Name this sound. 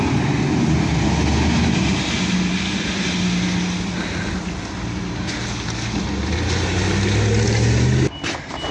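fire engine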